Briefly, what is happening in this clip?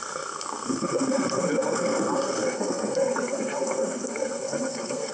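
A scuba diver breathing through a regulator underwater: a short hiss with each inhalation.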